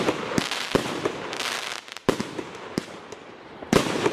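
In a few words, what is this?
firework cake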